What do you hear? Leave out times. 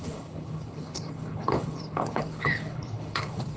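Bricklaying with a hammer.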